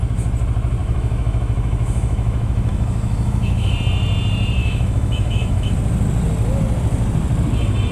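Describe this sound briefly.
Motorcycle engine running steadily at low speed, heard from the bike itself, with other motorcycles around.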